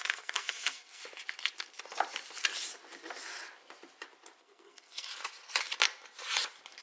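Origami paper sliding and rustling as it is folded in half and fingers press and stroke along the fold to crease it, in many short irregular strokes, quieter for a moment about halfway through.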